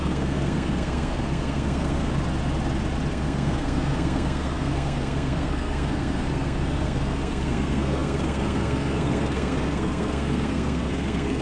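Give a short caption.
Helicopter engine and rotor running steadily in cruise flight, heard from inside the cabin.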